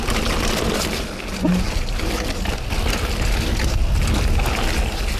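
Mountain bike riding downhill over a dirt trail strewn with dry leaves: a steady rumble of tyres and wind on the microphone, broken by rattling knocks from bumps. A camera gimbal's motor gives a short vibrating buzz about one and a half seconds in.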